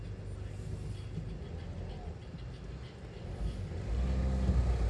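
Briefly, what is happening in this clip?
Car engine heard from inside the cabin, idling in stationary traffic.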